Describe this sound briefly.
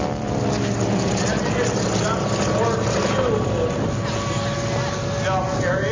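North American T-6 Texan trainers flying low over the airfield, their radial engines droning.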